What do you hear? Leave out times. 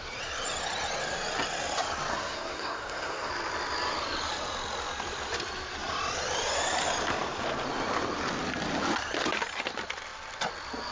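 Electric RC car's motor whining, sweeping up and down in pitch as the car speeds up and slows across concrete.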